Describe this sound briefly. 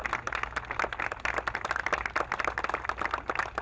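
An audience applauding: dense, steady clapping from many hands, with a low steady hum beneath.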